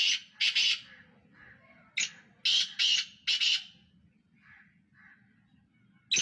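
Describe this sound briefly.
Black francolins calling.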